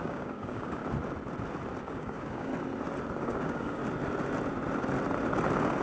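Honda Africa Twin CRF1000L's 1000cc parallel-twin engine pulling hard under acceleration at motorway speed, mixed with wind rush over the rider's helmet, growing steadily louder.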